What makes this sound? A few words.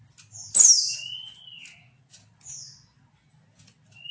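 white-eye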